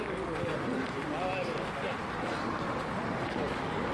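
Men's voices talking in the background, not close to the microphone, with a few short sharp clicks.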